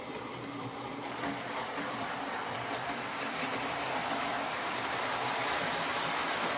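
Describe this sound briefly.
OO gauge model train running on the track: the Hornby 9F model locomotive's motor humming and the metal wheels of the loco and coaches rolling over the rails.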